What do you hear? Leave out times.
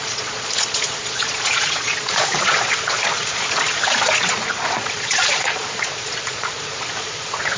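Water sloshing and splashing as a plastic bucket is dipped and emptied into shallow pond water.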